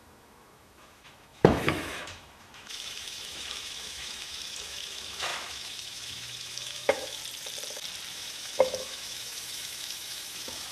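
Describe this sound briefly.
Pork steak frying in a hot pan.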